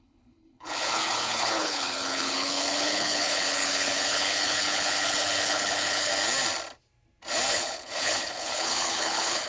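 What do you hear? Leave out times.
Small electric motor in a 3D-printed scale outboard on a radio-controlled boat, run on the bench.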